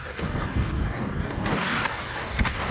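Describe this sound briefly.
Ice hockey skate blades scraping and carving on the ice.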